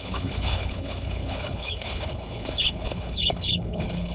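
Small birds chirping, about five short high chirps from about two seconds in, over a steady low hum heard from inside the car.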